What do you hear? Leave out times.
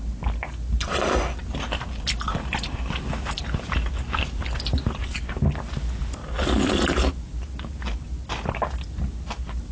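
Close-miked eating sounds: wet chewing.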